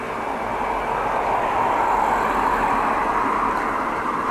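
Steady rushing noise of a bicycle rolling along an asphalt bike lane, heard through a handlebar-mounted action camera; it swells a little around the middle.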